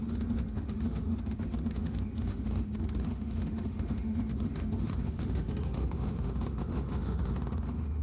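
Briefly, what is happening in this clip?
Dirt-track race car engines with open exhausts running loud and revving, the sound steady throughout.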